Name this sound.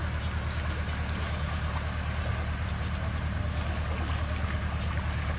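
engine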